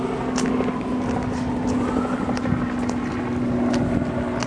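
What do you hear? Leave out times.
Steady vehicle-engine drone with a higher tone that slowly rises and falls, and scattered light clicks.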